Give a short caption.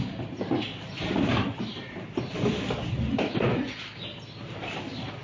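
Cardboard boxes and plastic wrapping being handled: rustling and scraping, with several sharp knocks as packed cookware boxes are lifted out of a shipping carton and bump against it.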